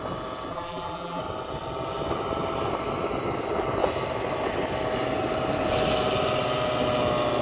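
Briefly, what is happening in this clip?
Engine of a one-third-scale radio-controlled Sopwith Pup model biplane on a slow, low flyby.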